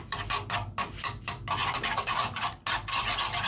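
Metal spoon scraping rapidly against an aluminium wok while beating raw eggs to scramble them, in quick repeated strokes, several a second.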